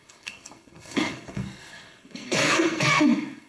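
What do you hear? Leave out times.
A woman coughing.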